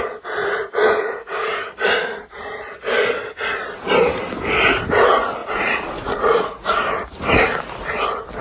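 A person's quick, heavy breathing, faint and rhythmic at about two breaths a second: out of breath from crawling.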